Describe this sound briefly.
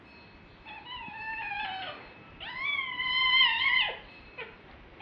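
Cat meowing in three drawn-out, wavering cries while an adult cat and a kitten wrestle.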